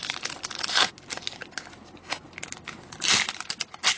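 Crinkling and crackling of a foil booster-pack wrapper being handled, with many small sharp crackles and two louder rustles, about a second in and a little after three seconds.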